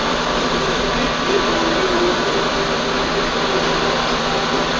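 Hot-air rework station blowing a steady rush of air onto a laptop motherboard, with a low hum that shifts a little in pitch, as it heats a shorted MOSFET to desolder it.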